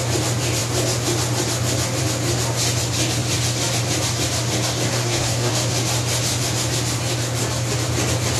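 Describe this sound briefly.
Scrubbing a vinyl kitchen floor by hand: a continuous run of quick rubbing strokes over a steady low hum.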